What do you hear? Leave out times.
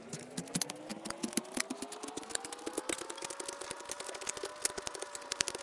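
Thick paint being mixed and folded with a metal palette knife: a dense run of small sticky clicks and taps.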